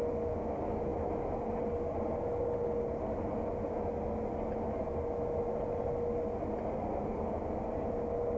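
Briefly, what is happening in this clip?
Claas Lexion 600 TT combine harvester running steadily as it combines oilseed rape, heard inside the cab: an even drone with one held tone.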